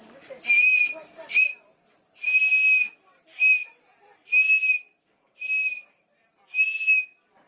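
A toddler blowing a Thomas the Tank Engine toy whistle: seven high-pitched single-note toots of uneven length, long and short in turn, about one a second.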